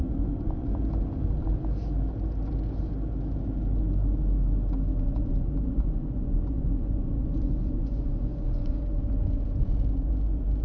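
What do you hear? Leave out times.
A car being driven, heard from on board: a steady, low engine and road rumble with a faint engine hum that shifts slightly in pitch.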